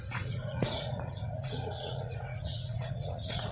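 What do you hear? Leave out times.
Many small birds chirping in a busy, continuous chorus over a low steady rumble.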